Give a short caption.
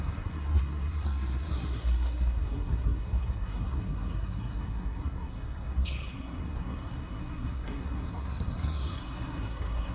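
Street traffic: vehicle engines running close by with a steady low rumble.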